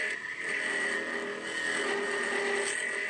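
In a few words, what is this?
lathe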